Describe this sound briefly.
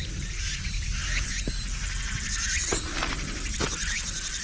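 A few scattered footsteps of a hiker on a rocky mountain trail, over a steady low rumble of wind on the microphone.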